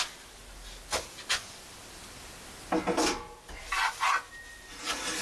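Wooden shelf unit being handled and set down on a metal shelf frame: a few separate knocks, then bursts of knocking and scraping as the boards bump and slide into place, the last near the end.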